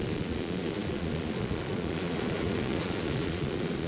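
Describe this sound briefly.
Ocean waves breaking on a sandy beach: a steady rush of surf.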